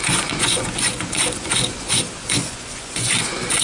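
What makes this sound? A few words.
metal parts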